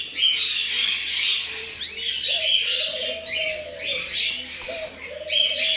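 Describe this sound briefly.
Many caged pet birds chirping and twittering at once, a dense chorus of short high calls.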